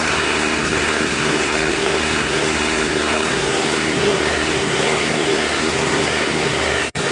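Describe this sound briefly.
Milwaukee M18 Fuel quarter-inch hex impact driver (2853-20), fitted with a half-inch anvil, hammering continuously as it drives a large lag screw into solid wood under heavy load.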